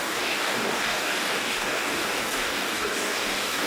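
Steady, even hiss of background noise, with no distinct event or pitched sound in it.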